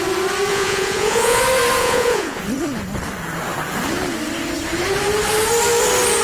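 Brushless motors and propellers of a ZMR250 FPV racing quadcopter whining, heard close from the onboard camera. About two seconds in, the pitch drops sharply as the throttle comes off and wavers low for about two seconds, then climbs back to a steady whine.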